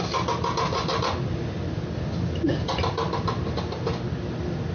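Quick clicking and rattling in a small plastic treat tub, in two bursts (a longer one near the start and a shorter one about three seconds in), over a steady low hum.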